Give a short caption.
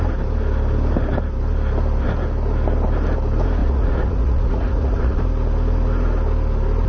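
BMW R 1250 GS's boxer-twin engine running steadily as the bike rides a rough dirt track, with frequent small knocks over the steady low rumble.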